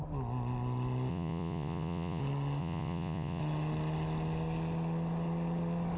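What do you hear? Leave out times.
Hyundai Veloster N's stock exhaust from its 2.0-litre turbocharged four-cylinder, heard from the rear of the moving car. The engine note climbs in pitch and falls back again and again as the car pulls and eases off, with a few short sharp cracks along the way.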